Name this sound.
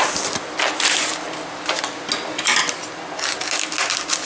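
plastic bag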